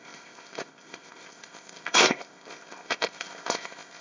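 Rustling and crinkling as craft materials and their packaging are handled, in short separate bursts with the loudest rustle about two seconds in.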